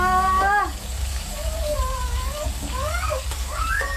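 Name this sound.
voice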